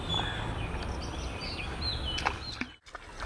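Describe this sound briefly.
Outdoor ambience with birds calling and chirping over a steady background noise, with a few low thumps.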